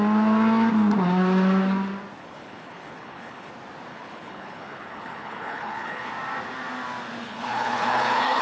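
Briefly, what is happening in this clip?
Autobianchi A112 Abarth rally cars' small four-cylinder engines revving hard through a hairpin, the pitch climbing through the gears and dropping on lift-off and downshifts.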